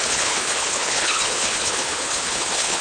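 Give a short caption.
Small mountain creek running over rocks.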